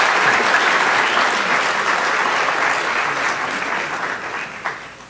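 Audience applauding, the clapping dying away about four and a half seconds in, with a few single late claps near the end.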